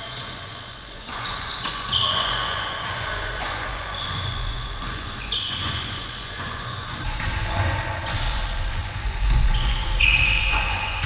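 Basketball game on a hardwood gym floor: sneakers squeaking in short, high chirps as players run, and the ball bouncing, with louder thumps near the end.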